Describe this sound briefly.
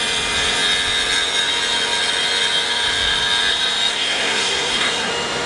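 DeWalt table saw with a concrete-cutting blade ripping a manufactured stone veneer panel lengthwise: a steady grinding cut over the saw's whine. A leaf blower runs alongside, blowing the stone dust off the saw.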